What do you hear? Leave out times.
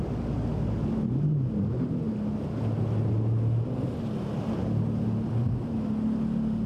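Outboard motors on center-console boats running hard through rough water, the engine note shifting in pitch as boats pass and change throttle. Waves, spray and wind on the microphone run underneath.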